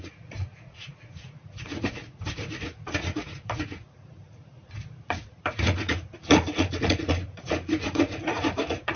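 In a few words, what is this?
mortar and pestle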